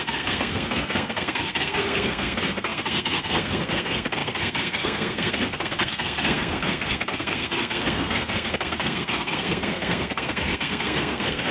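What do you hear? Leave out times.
Loaded coal hopper wagons of a freight train rolling past close by at about 45 km/h: a steady, unbroken clatter of wheels on the rails.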